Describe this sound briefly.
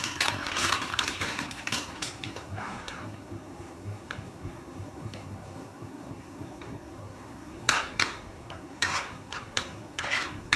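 Steel kitchen utensils clinking and scraping.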